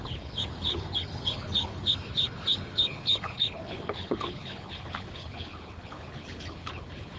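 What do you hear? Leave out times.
Ducklings peeping.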